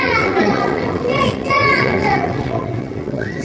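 Passers-by talking on a pedestrian street, among them a child's high-pitched voice chattering.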